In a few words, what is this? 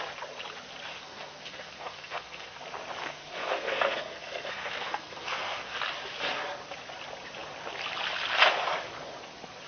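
waterhole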